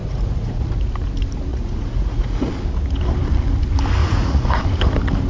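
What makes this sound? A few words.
handling noise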